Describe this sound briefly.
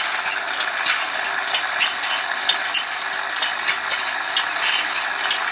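Automatic bandsaw-blade sharpening machine running, its abrasive grinding disc hissing against the saw teeth with a fast, steady clatter of clicks and an occasional louder knock.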